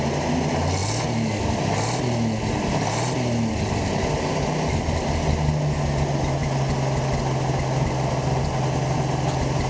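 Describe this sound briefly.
1951 Chevrolet pickup's 235 cubic-inch straight-six running through its single stock exhaust, idling steadily.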